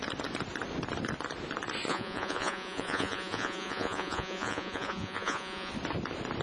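Fireworks going off in a dense, continuous crackle of many sharp pops a second, with no pause.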